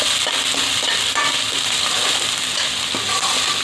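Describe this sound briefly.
Onion and ginger-garlic paste sizzling in hot oil in a stainless steel kadai, with a metal slotted spoon scraping and clicking against the pan as it is stirred.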